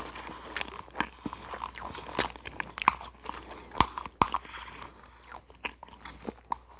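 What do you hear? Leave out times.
Close-miked eating of a strawberry cream parfait: irregular wet chewing and sharp mouth clicks, with a spoon scraping the inside of its plastic cup.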